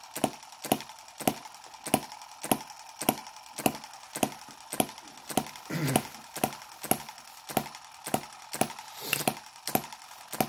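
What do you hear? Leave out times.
Microcosm M17 1.6cc model hit-and-miss engine running.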